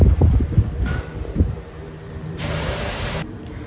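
Kitchenware knocking and clattering at a sink for about the first second, then quieter. Near the end comes a short, steady hiss of under a second that starts and stops abruptly.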